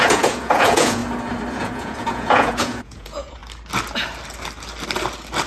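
Refrigerator door ice dispenser running with a steady hum while ice cubes clatter into a plastic bag in several bursts; it stops about two and a half seconds in. Afterwards there are faint rustles of the plastic bag.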